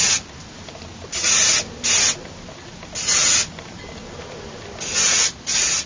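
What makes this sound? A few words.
spray can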